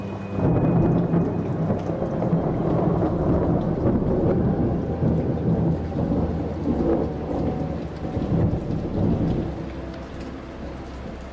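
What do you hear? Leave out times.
A long roll of thunder with steady rain falling.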